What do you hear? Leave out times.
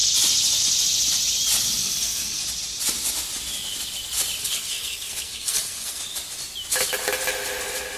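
Outdoor nature ambience.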